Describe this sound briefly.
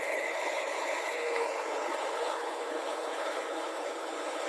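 JCB tracked hydraulic excavator running steadily as it digs mud.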